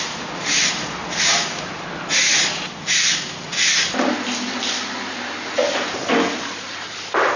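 A long-handled broom swept in strokes, about six scratchy swishes evenly spaced, one every second or less. After that come a few short scrapes and knocks, fitting a floor squeegee pushed across a wet tiled floor.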